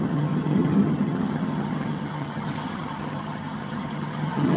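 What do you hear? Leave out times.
Lexus GS300's 2JZ-GE inline-six with the muffler and resonator deleted, its straight-piped exhaust in a concrete parking garage.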